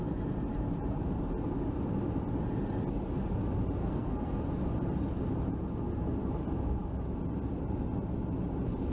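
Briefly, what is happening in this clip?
Steady road noise heard from inside a moving car: engine hum and tyre rumble on wet asphalt.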